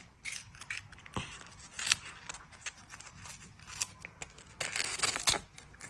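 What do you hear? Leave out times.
A domestic cat crunching a crisp chicken-and-krill treat held in a hand: faint, irregular crisp crunches.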